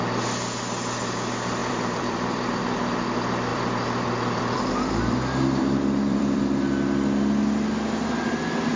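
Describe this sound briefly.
A train's traction running steadily with a deep hum.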